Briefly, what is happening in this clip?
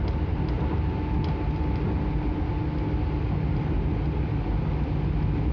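Interior running noise of a JR 205-0 series electric multiple unit under way: a steady rumble of wheels on rail with a faint steady motor hum, and now and then sharp clicks as the wheels pass rail joints.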